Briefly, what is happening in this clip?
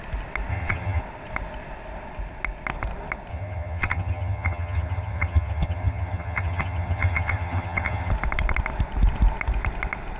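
Mountain bike rolling fast over asphalt and paving stones, heard through an action camera riding along: a dense run of irregular clicks and rattles from the bike over the bumps.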